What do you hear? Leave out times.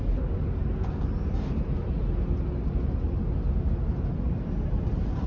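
Steady rumble of a moving city tour bus and passing traffic, heard from the open top deck with wind on the microphone.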